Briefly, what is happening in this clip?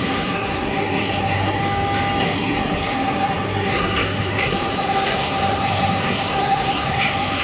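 Electric 3 HP pulveriser (flour mill) running steadily while grinding wheat, a constant motor hum with a steady high whine.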